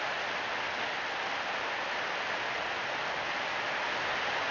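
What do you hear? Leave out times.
Heavy rain as a loud steady hiss, with a few scattered knocks of sand being packed and tamped into a moulding box.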